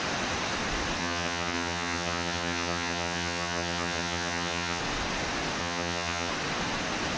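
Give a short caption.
Steady rush of Brooks Falls' waterfall and the whitewater rapids below it.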